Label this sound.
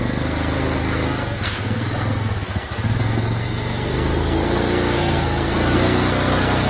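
ATV engine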